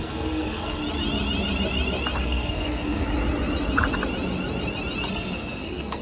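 Class 350 Desiro electric multiple unit running through the platform and slowing, its traction motors whining down slowly in pitch over a low rumble of wheels on rail. A few sharp clicks sound near the end.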